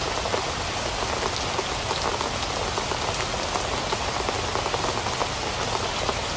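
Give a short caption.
Rain falling steadily, a faint, even patter of many drops.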